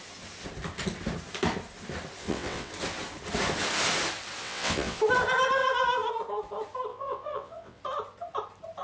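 Packing tape being torn off a cardboard box and the flaps pulled open: a long, noisy tear with cardboard scraping and clicking, lasting about five seconds. Then a man laughs.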